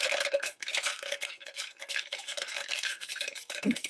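Ice cubes being stirred with a spoon in a metal cocktail shaker tin: a continuous clinking and rattling of ice against the metal, with a faint ring from the tin, as the drink is chilled and diluted.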